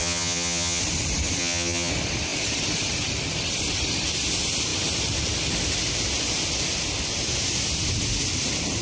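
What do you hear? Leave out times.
Water from an open dam floodgate rushing down a concrete spillway channel, a steady noise of white water and spray. Wind buffets the microphone unevenly.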